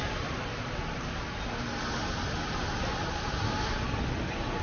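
Steady, loud rumble of road traffic.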